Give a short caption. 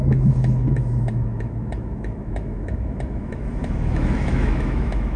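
Turn-signal indicator of a BMW i4 M50 ticking steadily in the quiet cabin of the electric car while it waits at a red light, over a low rumble of traffic passing now and then.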